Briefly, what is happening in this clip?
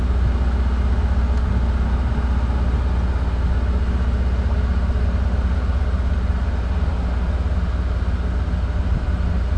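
Vehicle engine idling, heard from inside the parked vehicle's cab: a steady low rumble.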